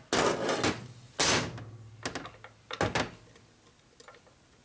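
A handful of sharp metal clunks and knocks as a Harley-Davidson WLA transmission is handled and turned over on a workbench. The loudest clunk comes about one and a half seconds in, and the clunks die away after about three and a half seconds.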